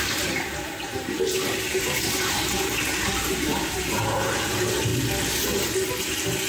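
Tap water running into a bathroom sink while hands scoop and splash it onto a face, a steady rush with irregular surges of splashing.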